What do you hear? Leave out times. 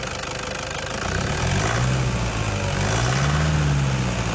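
2011 Toyota Hilux's 2.5-litre 2KD-FTV intercooled turbo diesel four-cylinder, revved again and again from idle.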